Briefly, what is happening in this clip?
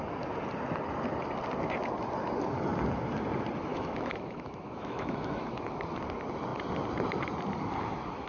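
Wind buffeting the microphone over small waves breaking and washing up on a sandy beach: a continuous rushing that swells and eases with each wave.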